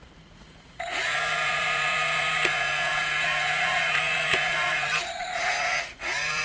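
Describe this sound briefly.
RC model boat's motor running with a steady whine over a constant wash of noise, dipping briefly a few times.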